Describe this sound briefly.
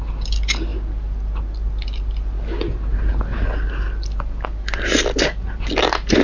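Biting and chewing of chili-oil enoki mushrooms, picked up close by a clip-on microphone.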